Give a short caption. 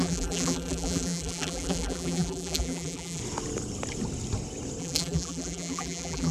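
Small fishing boat afloat: a steady hiss of wind and water with scattered light knocks and clicks.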